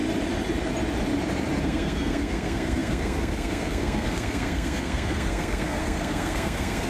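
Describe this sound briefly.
A freight train of empty autorack cars rolling past, a steady rumble and rattle of steel wheels on the rails and the cars' bodies.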